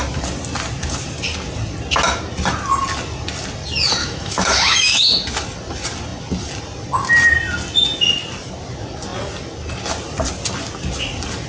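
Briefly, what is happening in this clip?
Spatula stirring thick jaggery syrup in a nonstick frying pan, with a few sharp clicks as it knocks against the pan.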